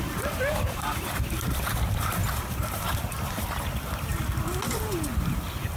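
Muffled, irregular thuds of a horse's hooves on the sand footing of a dressage arena, with faint distant voices and one sharp click about four and a half seconds in.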